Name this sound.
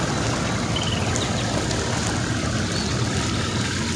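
engine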